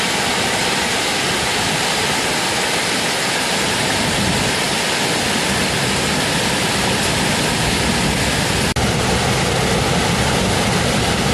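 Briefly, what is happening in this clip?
Water spilling over a low river weir and splashing into the pool below, a steady rushing noise.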